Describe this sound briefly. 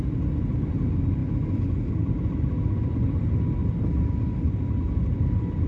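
Airliner jet engines heard from inside the cabin, running steadily at low power while the aircraft taxis: an even low rumble with a thin steady whine above it.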